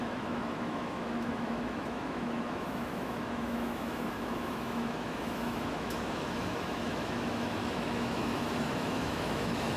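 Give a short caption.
N700-series Shinkansen train pulling out of a station. A steady electrical hum gives way to the traction motors' whine, which climbs steadily in pitch as the train picks up speed, over a growing rush of wheels and air.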